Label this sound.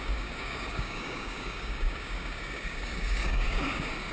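waves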